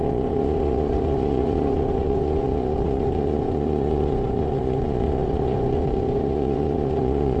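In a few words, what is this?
motorcycle engine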